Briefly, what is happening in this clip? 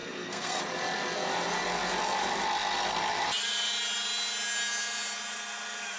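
Grizzly wood lathe running with a steady whine while a turning tool cuts a spinning pen blank on a mandrel. Several short, louder bursts of cutting come through.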